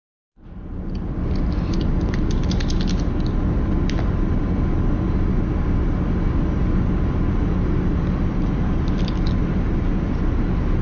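Steady low drone of a ship's running machinery, starting abruptly about half a second in. Over it come a few quick light clicks and taps from a small metal instrument box being handled on a desk, in a cluster early on and again near the end.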